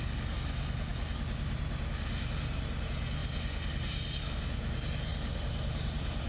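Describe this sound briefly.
Diesel engine of the work plant running steadily at idle with a low, even drone.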